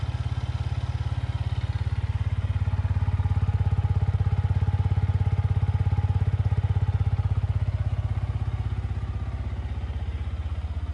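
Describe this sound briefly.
Yamaha MT-125's single-cylinder four-stroke engine fires up on the electric starter and settles into a steady idle.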